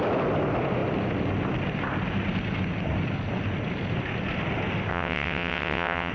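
Battle noise: a continuous, dense rumble of explosions and fire, without clearly separate blasts.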